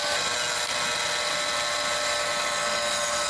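Small electric rotisserie motor running steadily with a thin whine as it turns the spit, with a faint click about a second in.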